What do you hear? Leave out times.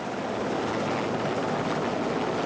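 Hovering helicopter running steadily: a continuous rushing noise of engine, rotor and downwash.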